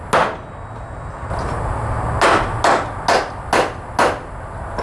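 Hammer driving nails into 2x4 studs: two sharp blows near the start, then after a pause a run of five evenly spaced blows, about two a second.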